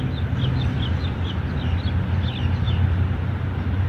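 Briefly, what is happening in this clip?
Steady low rumble of distant road traffic.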